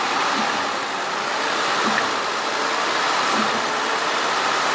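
Car engine running under the open hood in its last moments before dying after the alternator failed: a steady, noisy whir with a faint low knock about every second and a half.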